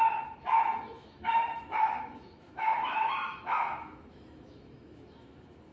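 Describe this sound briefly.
A dog barking over and over in quick runs of two to four barks, with short pauses between the runs.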